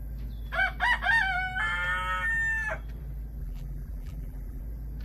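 A rooster crowing once: a cock-a-doodle-doo of about two seconds, starting about half a second in, with a few short bending notes followed by a long held final note.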